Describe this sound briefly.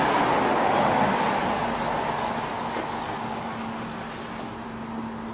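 A vehicle passing on a wet street.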